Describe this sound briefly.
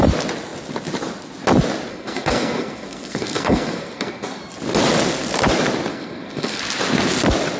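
Aerial fireworks going off.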